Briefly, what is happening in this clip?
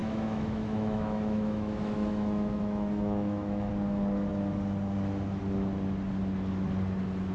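A plane passing by.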